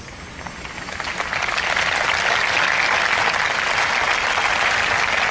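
Large crowd applauding, swelling from faint to full over about a second, starting roughly a second in, then holding steady.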